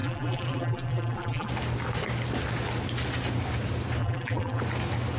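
A Siberian husky gnawing a Purina Busy Chewnola chew treat: irregular crunches and clicks of teeth on the hard chew, the sharpest about two seconds in, over a steady low hum.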